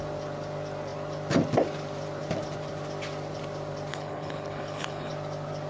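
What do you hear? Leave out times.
Scattered sharp knocks and thumps of a kitten batting a rubber balloon against the wall, door and floor.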